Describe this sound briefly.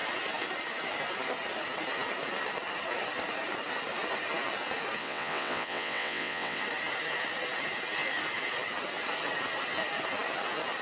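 Steady rushing jet noise of an aircraft in flight.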